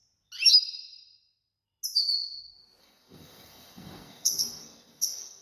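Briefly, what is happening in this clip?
European goldfinch singing in a cage.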